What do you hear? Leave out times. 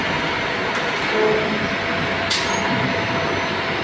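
Steady drone of running CNC workshop machinery.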